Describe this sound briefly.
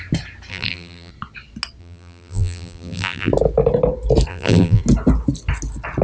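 Hands prising apart a cracked mature coconut.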